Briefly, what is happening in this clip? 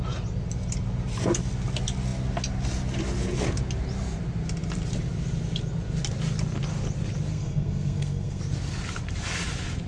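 Rice being scooped from a small metal cooking pot into a bowl: scattered clicks and scrapes of the utensil against the pot and bowl.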